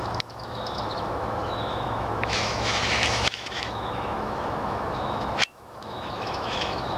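Chimney swifts giving short high chips and twitters over a steady outdoor background hiss, with a brief louder burst of hiss about two and a half seconds in.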